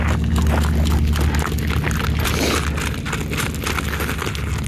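Welsh pony trotting on gravel in harness, its hooves crunching and clopping in an irregular run of strokes, with the light two-wheeled cart's wheels rolling over the gravel as it passes close by.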